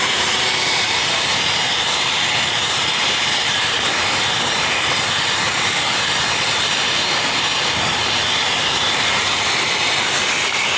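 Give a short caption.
Oster A-5 electric dog clippers running steadily with a high buzzing hum while they trim fur on a Brittany's head.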